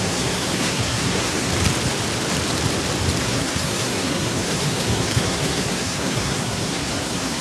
Sound effects > Natural elements and explosions
250830 Gergueil Leafs in wind
Subject : Leafs blowing in the wind. Date YMD : 2025 August 30 around 12h10 Location : Gergueil 21410 Bourgogne-Franche-Comté Côte-d'Or France. Sennheiser MKE600 with stock windcover. P48, no filter. A manfroto monopod was used. Weather : A little windy more than the wind-cover could handle. But hopefully I was in between trees enough. Processing : Trimmed and normalised in Audacity.
wind, gergueil, rural, AV2, August, FR-AV2, leaf, MKE600, country-side, 2025, day, MKE-600, field-recording, Tascam, nature